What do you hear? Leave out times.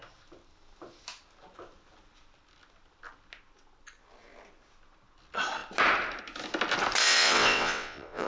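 Scattered knocks of objects handled on a wooden table.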